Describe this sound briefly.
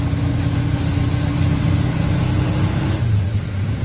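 Auto-rickshaw's small engine running steadily, heard from inside the cab, over a steady hiss of rain and wet road.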